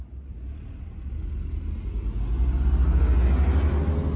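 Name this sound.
vehicle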